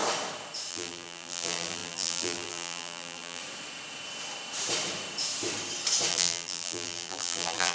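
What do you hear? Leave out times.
Irregular metallic clanks and knocks of steel wire baskets being handled and set down on a workbench.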